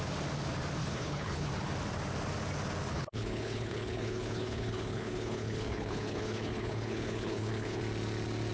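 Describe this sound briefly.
Gleaner combines running in the field: a steady engine drone under the noise of crop going through the machine.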